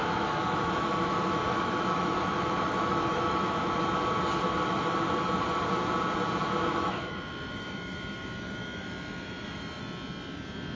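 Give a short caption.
Bombardier ALP-45DP locomotive standing at the platform, its cooling fans and electrical equipment giving a steady whining hum with several steady tones.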